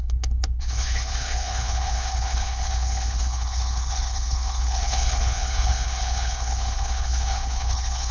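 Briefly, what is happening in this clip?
Electric screwdriver running with a steady whine. Its pitch dips briefly several times as it loads up on the laptop's hinge screws.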